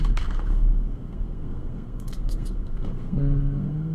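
Keystrokes on a computer keyboard: a few short runs of key clicks as a word of code is typed, with a brief hummed voice near the end.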